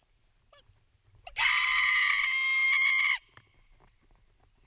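A man's loud, high-pitched scream imitating a chicken being slaughtered. It is one long shriek held at a steady pitch, starting about one and a half seconds in and lasting nearly two seconds.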